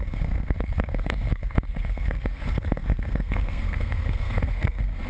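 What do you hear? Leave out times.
2001 Subaru Impreza 2.5RS's 2.5-litre flat-four held at revs.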